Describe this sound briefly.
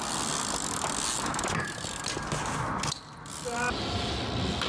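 BMX bikes ridden on concrete: tyres rolling and scrubbing, with sharp knocks and clacks as the bikes land and strike ledges.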